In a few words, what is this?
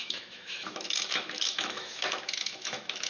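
levelling bolt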